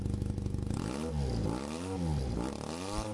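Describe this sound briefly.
Honda CB400D Super Hawk III parallel-twin engine running on near-straight exhaust pipes with the silencers off: a steady idle.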